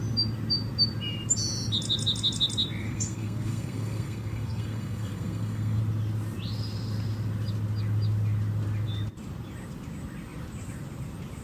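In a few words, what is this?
hummingbird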